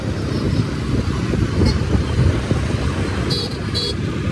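Road noise heard from a moving vehicle in city traffic: a steady low rumble of engines and tyres, with two short high chirps near the end.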